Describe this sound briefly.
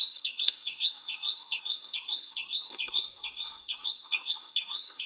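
Birds calling.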